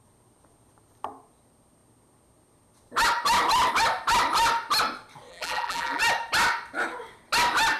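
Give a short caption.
Border terrier puppy barking.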